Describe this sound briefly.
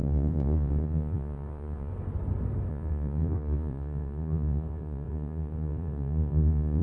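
Renault Koleos SUV driving off-road on sand.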